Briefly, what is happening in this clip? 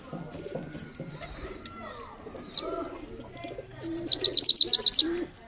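Caged European goldfinch singing: a few thin high chirps.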